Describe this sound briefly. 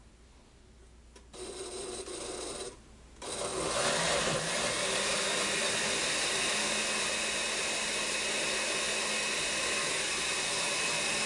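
Countertop blender with a glass jar grinding chiles, onion, garlic and spices in water into a red enchilada sauce.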